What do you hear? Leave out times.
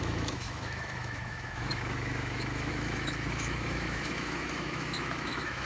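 ATV (four-wheeler) engine running at speed, its pitch rising and falling with the throttle as it is ridden over rough ground.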